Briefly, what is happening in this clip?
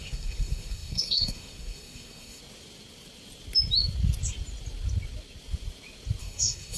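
Wild birds calling.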